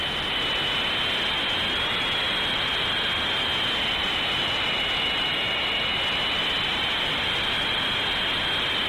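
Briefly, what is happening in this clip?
Onboard sound of an E-sky Big Lama coaxial electric RC helicopter in flight: a high motor and gear whine that wavers slightly in pitch, over a loud steady rush of rotor wash on the camera.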